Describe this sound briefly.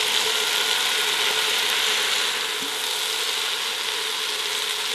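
Kimchi fried rice sizzling in a motorised, tilted cast-iron roll pan as its paddle stirs the food.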